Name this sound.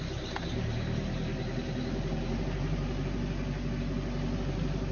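diesel engine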